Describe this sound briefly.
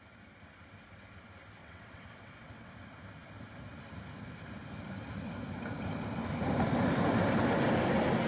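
Class 52 2-10-0 steam locomotive hauling a passenger train through a station.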